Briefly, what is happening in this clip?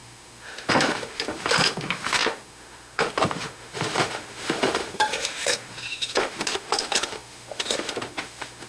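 Metal tools and hard objects being picked up, set down and handled on a workbench.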